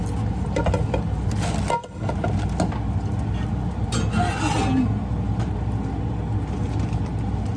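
Stovetop cooking noise while chapatis fry in pans: a steady low hum, with a few light clicks and clinks of a metal spatula and pans about half a second in.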